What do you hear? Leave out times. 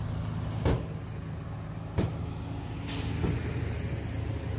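Heavy diesel engine of earthmoving equipment running steadily.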